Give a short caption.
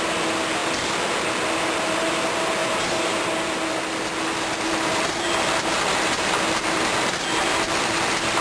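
A film-only shrink-wrapping machine running on a bottling line.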